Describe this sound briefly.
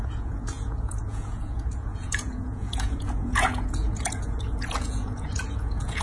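Water in a sink basin splashing and dripping as a baby macaque is washed by hand: irregular small drips and wet clicks throughout, over a steady low hum.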